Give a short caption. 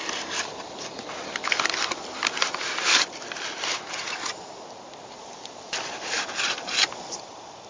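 Rustling of a paper flour bag and handling of ingredients over a steel mixing bowl.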